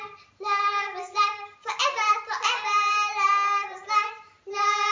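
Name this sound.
child singing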